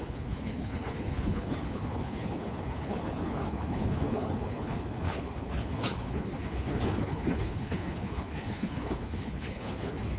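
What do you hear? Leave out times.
Empty container flat wagons of a freight train rolling past: a steady rumble of steel wheels on the rails, with a few sharp clicks as the wheels cross rail joints.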